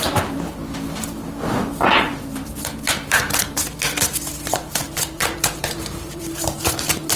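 A deck of oracle cards shuffled hand over hand: a run of quick, irregular card flicks and slaps, with a longer swish about two seconds in.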